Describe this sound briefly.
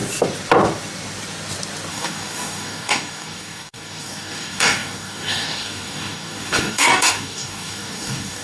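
Sharp knocks and clinks of kitchen items handled on a wooden board and a china plate.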